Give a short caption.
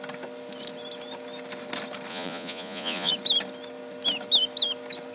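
Quail chicks peeping: quick runs of short, high, falling chirps, over a steady low hum from the incubator.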